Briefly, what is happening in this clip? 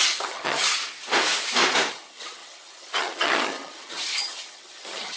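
A mass of pulled sugar candy being worked by hand over a hook on a post: it is stretched, slapped and folded over.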